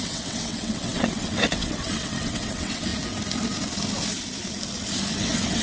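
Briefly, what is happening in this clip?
Beef sizzling on a hot stone grill slab as it is cut with a knife and fork, over a steady background hum.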